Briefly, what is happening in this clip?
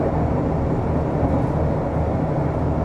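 Steady running noise of an Irish Rail 29000 class diesel multiple unit at speed, as heard in the passenger saloon: a continuous rumble with a low hum.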